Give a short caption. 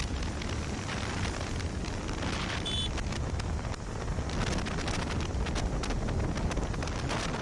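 Heavy wind buffeting on the microphone of a camera on a moving motorcycle, over the motorcycle engines.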